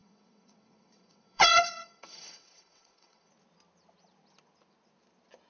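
Handheld canned air horn giving one short, loud blast of about half a second, nearly one and a half seconds in, its pitch sliding up as it starts; a brief hiss follows.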